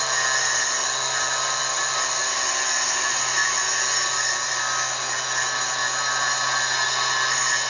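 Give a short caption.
High-speed rotary grinder running steadily with a high whine, as used for porting a two-stroke cylinder.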